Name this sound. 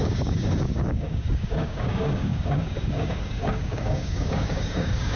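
steam locomotive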